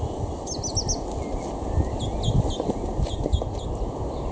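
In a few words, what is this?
bird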